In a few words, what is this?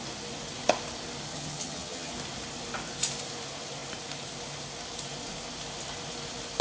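spoon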